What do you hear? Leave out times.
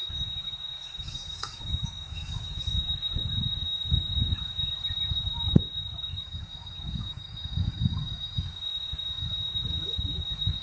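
Wind buffeting the microphone in uneven gusts, under a steady high-pitched whine that never breaks.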